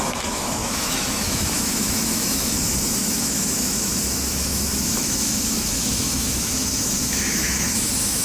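Steady background noise with a faint low hum, and two sharp clicks about a third and two-thirds of half a second in.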